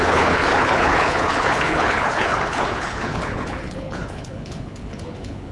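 Theatre audience applauding, the applause dying away over about four seconds and leaving a few scattered claps.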